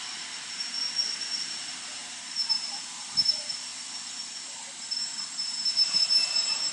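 Passenger train coaches rolling away and braking into a station, with thin high-pitched squealing from the wheels and brakes that wavers and breaks off, over a faint low rumble.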